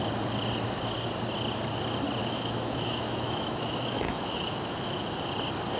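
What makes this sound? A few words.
cricket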